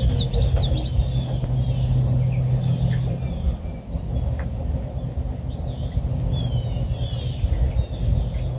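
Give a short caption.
Muscovy ducklings peeping: faint, high-pitched chirps scattered throughout.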